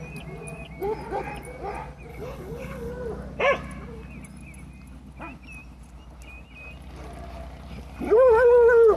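Dogs along a fence line giving faint pitched whines and yips, with one short sharp call a few seconds in. Near the end come two loud, drawn-out howls, the first held for about a second.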